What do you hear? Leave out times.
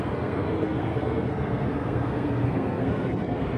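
MTR M-train electric multiple unit moving through an underground station platform behind platform screen doors: steady running noise of wheels on rail and traction equipment.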